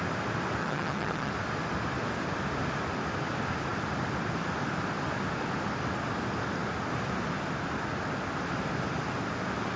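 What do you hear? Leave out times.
Spillway water rushing through the open sluice gates of a dam and churning in whitewater below: a steady, unbroken rush.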